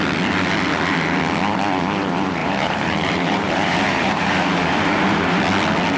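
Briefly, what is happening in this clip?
A pack of motocross bike engines racing at high revs, many engine notes overlapping and rising and falling as the riders work the throttle.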